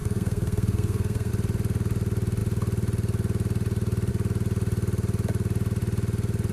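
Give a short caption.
1975 Case 224 garden tractor engine running at a steady speed, driving the hydraulic pump of a homemade log splitter.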